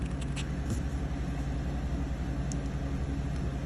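A steady low hum, with a few faint scrapes of a plastic scraper on a scratch-off lottery ticket in the first half-second and a couple of light clicks later.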